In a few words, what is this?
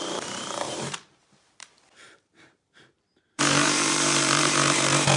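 jigsaw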